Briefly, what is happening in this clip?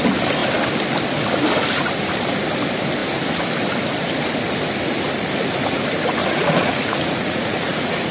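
Shallow stream running steadily over rocks, with small, brief splashes now and then as a person sits, washes and moves about in the water.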